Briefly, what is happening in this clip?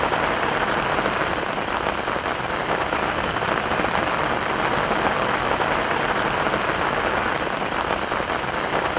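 Steady rain falling on the surface of a lake, an even hiss of countless drops hitting the water.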